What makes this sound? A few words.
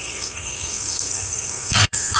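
frying oil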